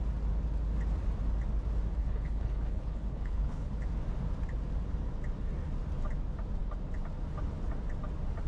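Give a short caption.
Cab interior of a Scania S450 truck on the move: its 13-litre straight-six engine and the road give a steady low drone.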